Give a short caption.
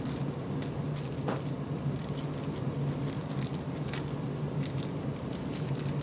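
Thin plastic fish-shipping bags crinkling and rustling as they are opened and emptied into an aquarium, with small splashes of water and scattered clicks, over a steady low hum.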